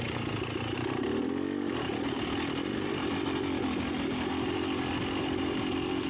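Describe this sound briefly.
Dirt bike engine running under the rider, its note rising and falling as the throttle is opened and closed on a trail.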